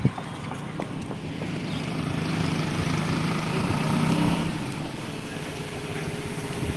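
A motorcycle engine running on the road, growing louder to a peak about halfway through and then holding a steady hum. A few sharp clicks near the start are hooves of a sheep flock on the paved road.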